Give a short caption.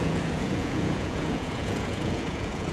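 Horn of a Montreal Locomotive Works RS18u diesel locomotive sounding a short blast.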